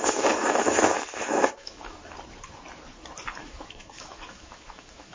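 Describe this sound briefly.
Close-miked eating sounds.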